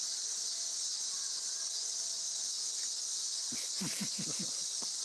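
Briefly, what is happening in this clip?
Steady high-pitched chorus of insects.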